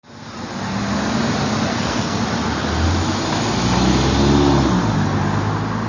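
City street traffic, with a car driving past close by, its engine hum swelling in the middle.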